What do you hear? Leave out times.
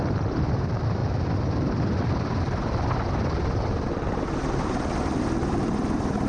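Helicopter in flight heard from inside the cabin.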